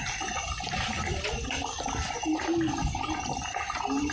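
Thin fish curry gravy boiling in a karahi, a steady scatter of small bubbles popping at the surface.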